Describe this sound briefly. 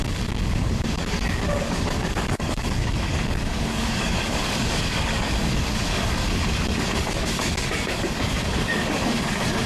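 Freight train of coal hopper cars rolling past close by: a steady noise of steel wheels running over the rails.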